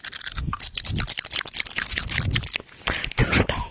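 Close-miked ASMR mouth sounds: a rapid, dense run of wet clicks and smacks as fingers with long nails and rings work in and around the open mouth.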